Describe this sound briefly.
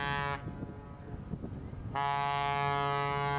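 The cruise ship Nautica's horn sounds long, steady blasts on one low note as she leaves port.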